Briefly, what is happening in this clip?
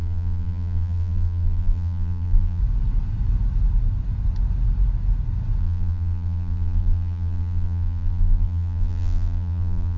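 Steady low rumble of a car moving slowly, heard from inside the cabin.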